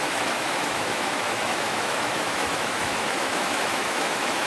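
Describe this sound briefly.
Rain pouring down steadily, an even rushing hiss that does not let up.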